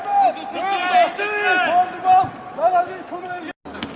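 Several voices shouting and calling out at once across a football pitch, loud and overlapping. The sound cuts out for a moment near the end.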